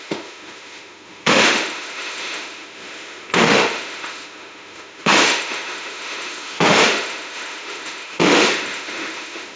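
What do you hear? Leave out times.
A large foil (Mylar) balloon slapped repeatedly by a toddler's hands.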